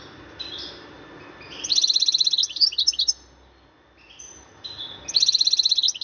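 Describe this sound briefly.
European goldfinch singing.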